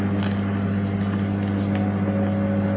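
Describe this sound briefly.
A steady low hum that does not change, with a few faint clicks.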